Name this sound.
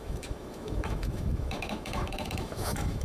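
spoon in pot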